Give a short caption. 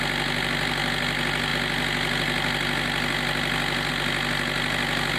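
Kubota V2203 four-cylinder diesel engine running steadily at low idle.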